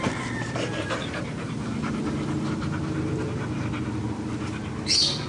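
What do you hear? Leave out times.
Labrador-type dogs panting close up in quick, rhythmic breaths.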